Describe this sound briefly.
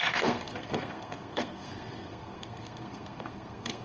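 Small clicks and a short clatter of hard plastic and metal parts being handled as a drive shaft is fitted into a 1/14 scale RC truck chassis.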